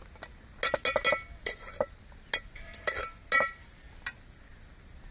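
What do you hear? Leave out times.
Metal spoon clinking against a metal cooking pot and steel vessels.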